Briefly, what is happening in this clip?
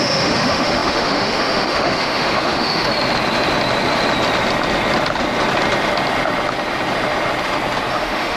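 Bristell XL8 light aircraft's cockpit noise while landing. The engine and propeller run steadily, with a high whine that glides slowly lower as the power comes back.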